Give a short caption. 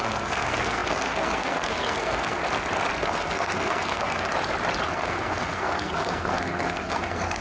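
A crowd of soldiers applauding steadily.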